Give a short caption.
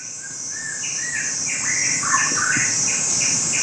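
Cicada buzzing.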